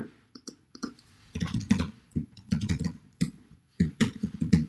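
Typing on a computer keyboard: irregular runs of quick keystrokes with short pauses between them, as a username and password are entered.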